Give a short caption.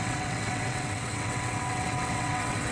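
CKE 18-inch, 185 W exhaust fan running steadily: an electric motor hum with a constant whine and airflow noise.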